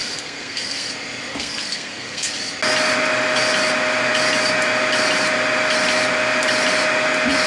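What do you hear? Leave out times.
3D printer running an extreme retraction test.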